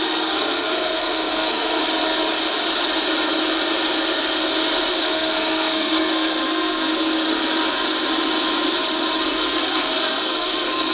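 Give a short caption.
Norfolk Southern double-stack intermodal train rolling past, a constant rushing wheel-and-rail noise with steady high tones over it. It is heard through a television's speaker, so it sounds thin, with no low rumble.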